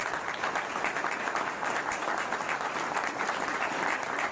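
Audience applauding: a loud, steady round of many hands clapping.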